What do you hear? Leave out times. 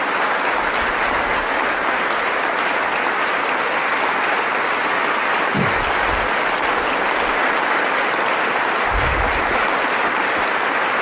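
Long, steady applause from a large audience.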